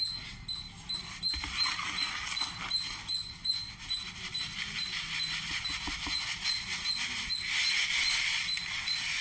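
Dry, gritty grey powder poured and crumbled by hand from a plastic bowl onto a heap, a soft hissing pour that is loudest about seven and a half seconds in. Behind it a bird gives a short high chirp about twice a second throughout.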